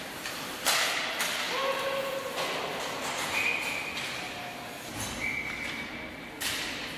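Ice hockey game: sharp knocks of sticks and puck against the boards and ice, a few about half a second in and one more near the end, over the steady din of the rink. A few short held high tones sound in between.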